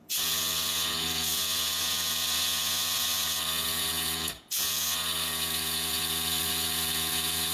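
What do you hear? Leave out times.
Small airbrush compressor running steadily with a buzzing hum and a hiss of air from the airbrush as paint is sprayed onto a nail tip. The sound cuts out abruptly several times for a moment and comes straight back.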